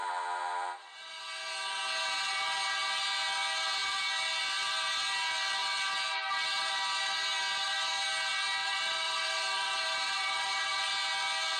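Edmonton Oilers goal horn: a loud multi-tone air horn blown in one long steady blast. It starts about a second in and holds for about eleven seconds.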